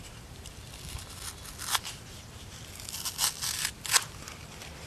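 Cardboard mold ring being peeled and pulled away from a set plaster cast, making short papery tearing noises in a few bursts, the sharpest about four seconds in.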